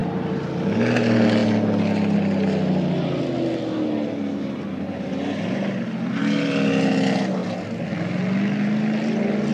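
Off-road race vehicle engines heard across water, their pitch rising and falling several times as they accelerate and shift.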